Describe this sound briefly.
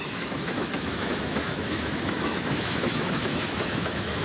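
Freight train of covered hoppers and gondolas rolling past at close range, a steady, loud rumble of steel wheels on the rails.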